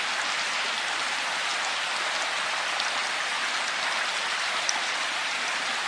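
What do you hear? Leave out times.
Steady tropical downpour: rain falling evenly, with a few sharper drops standing out.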